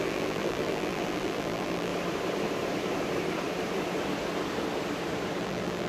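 Steady rushing noise of an underground subway station, with a faint low hum like ventilation fans, easing off slightly.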